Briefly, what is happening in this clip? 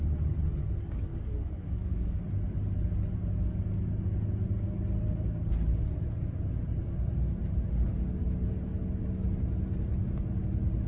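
Scania double-decker coach's diesel engine and tyre noise droning inside the upper-deck cabin while the coach cruises on the highway.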